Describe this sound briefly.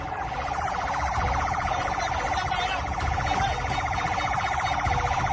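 A patrol boat's siren sounding at a steady pitch with a rapid flutter, over a low rumble of engine and wind.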